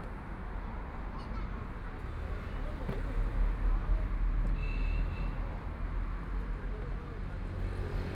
Fuxing Road, Shanghai - walking in the Street
Walking on the street, Community-mall, Binaural recordings, Zoom H6+ Soundman OKM II
Shanghai, China, 1 December 2013, 12:29